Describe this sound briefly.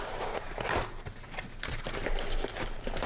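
Cardboard flaps of a USPS Priority Mail flat-rate box being pried and torn open by hand: irregular rustling, scraping and tearing of the cardboard.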